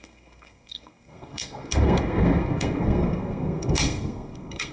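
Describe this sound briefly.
Close-miked eating: chewing, with scattered sharp cracks and snaps of snow crab leg shells being broken apart by hand.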